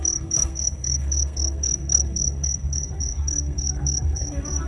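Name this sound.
cricket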